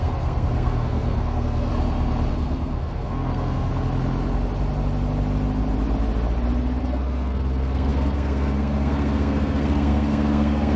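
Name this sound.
aircraft engine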